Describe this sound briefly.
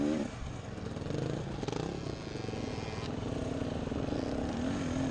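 Husqvarna TE250 dirt bike engine running under throttle while climbing a rocky trail, its pitch rising and falling as the throttle is worked.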